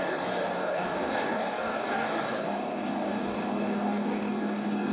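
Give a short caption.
Engine sound of radio-controlled Scania truck models, played through their sound modules, running steadily.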